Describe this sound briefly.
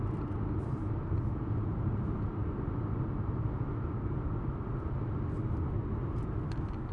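Steady road and engine rumble inside a moving car's cabin.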